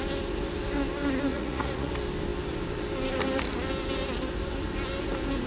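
Many honeybees flying close by, a steady hum of wingbeats whose pitch wavers gently.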